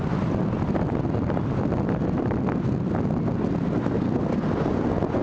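Wind buffeting the camera's microphone, loud and steady, heaviest in the low end.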